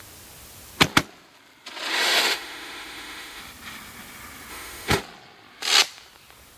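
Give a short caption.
Crazy Magnum Roman candle firing.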